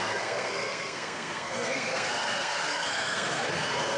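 Several RC off-road race cars with electric motors run around an indoor track. Their motors whine, the pitch rising and falling as the cars speed up and slow down.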